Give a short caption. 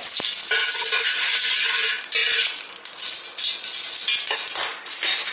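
Ghee sizzling as lumps of it melt in a hot steel pot, with a few sharp clinks of a metal spoon against the pot.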